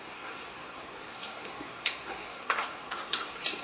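Snow crab leg shells cracking and snapping as they are broken open by hand to pull the meat out; a handful of short, sharp cracks come in the second half.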